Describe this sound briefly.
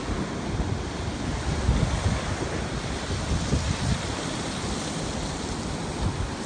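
Wind buffeting the microphone as a land yacht runs along the beach, with surf breaking alongside.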